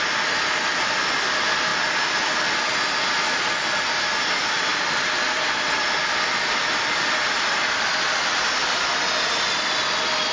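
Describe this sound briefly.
Boeing 767-300's twin jet engines running at idle, a steady loud whine over a broad rush of noise.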